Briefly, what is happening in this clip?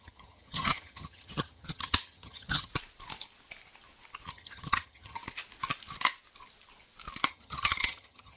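A dog biting and chewing raw meat and bone, likely a duck neck, with wet crunches.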